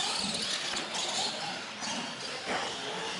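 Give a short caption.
RC monster trucks driving fast across a smooth concrete floor, their motors rising and falling in pitch as the throttle is worked, with tyre noise and a few knocks.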